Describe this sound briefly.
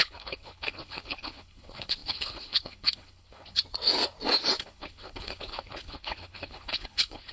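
Close-miked chewing and mouth sounds of someone eating a noodle stew with greens and fish cake: a dense, irregular run of wet clicks and smacks.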